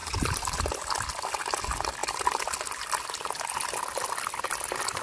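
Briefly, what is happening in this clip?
Steady, faint rush of hot spring water running from a rock crevice, with faint ticks of quail eggshell being peeled.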